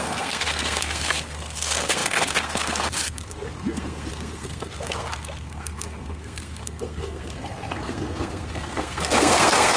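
Seawater washing and trickling among shoreline rocks and pebbles, crackly at first, then quieter, then a louder wash about nine seconds in.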